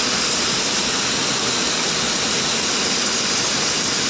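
Air-conditioning equipment running: a steady, even rush of air noise with no distinct clicks or changes.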